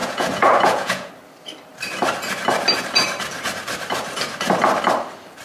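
A carrot being grated on a metal hand grater: quick repeated rasping strokes, with a short pause a little over half a second in.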